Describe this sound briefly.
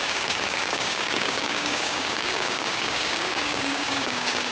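Steady rain falling, with many small drop ticks throughout.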